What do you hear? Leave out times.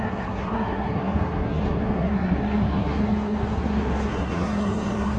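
Engines of several classic Mini race cars at speed, a steady drone with their pitches sliding slightly as the pack approaches.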